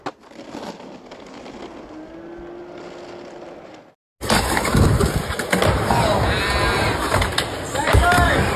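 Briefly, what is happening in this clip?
Skateboard wheels rolling on concrete, with sharp knocks of the board and trucks hitting the ramp.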